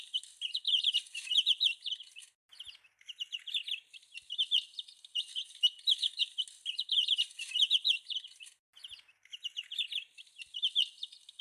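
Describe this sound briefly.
Baby chicks peeping.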